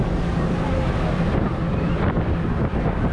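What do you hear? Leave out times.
Motorboat under way: a steady engine drone with wind buffeting the microphone and water rushing past the hull.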